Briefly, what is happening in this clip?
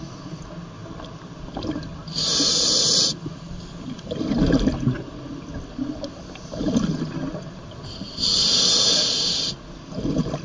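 Scuba diver breathing through a regulator underwater.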